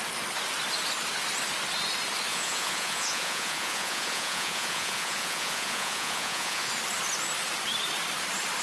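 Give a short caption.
Forest stream running over mossy rock ledges in small cascades, a steady rush of water. High songbird chirps break in now and then.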